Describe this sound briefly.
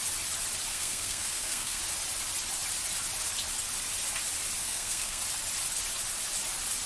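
Heavy rain falling steadily on a flat rooftop: a dense, even hiss of drops splashing, with a steady low rumble underneath.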